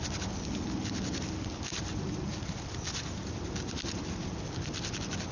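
Flint struck against a steel striker over a tinder bundle: a series of short, sharp, scratchy strikes, the strongest about one and a half, two and a half and three and a half seconds in.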